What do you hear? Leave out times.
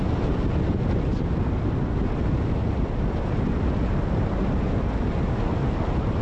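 Steady wind rush and road noise from a car driving, with wind buffeting the microphone.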